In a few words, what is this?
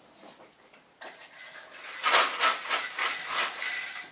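household objects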